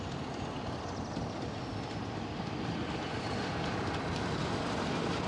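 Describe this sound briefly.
British Rail Class 33 diesel locomotive 33201 under power with a passenger train.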